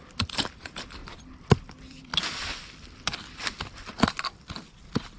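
Small hand mattock chopping into forest soil and dry leaf litter: a series of sharp strikes at irregular intervals, with a brief scrape and rustle of soil and leaves about two and a half seconds in.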